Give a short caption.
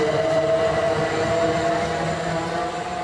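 Thameslink Class 387 electric multiple unit pulling away and accelerating: its traction motors give a whine of several tones that climbs steadily in pitch.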